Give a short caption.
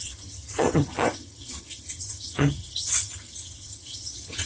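Cooking clatter.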